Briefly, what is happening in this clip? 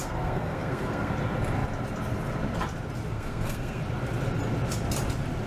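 Tram running, heard from inside the driver's cab: a steady rumble of the wheels on the rails.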